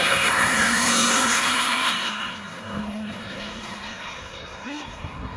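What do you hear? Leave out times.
Enforcer Stingray RC hydroplane running at speed across open water, its motor note wobbling as the hull skips.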